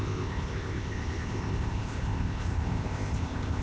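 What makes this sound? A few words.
diesel engine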